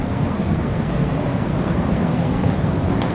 柚子湖, Lüdao Township - sound of the waves
behind the rock, sound of the waves
Zoom H2n MS +XY